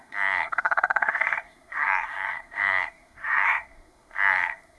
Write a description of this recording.
On this evening, frogs are becoming crazy. It makes so much noise ! How can we live with these animals ?!